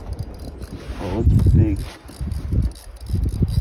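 A brief vocal sound from a person about a second in, with a sharp knock about one and a half seconds in, over a low rumble.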